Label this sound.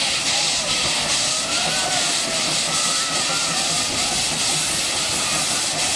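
steam locomotive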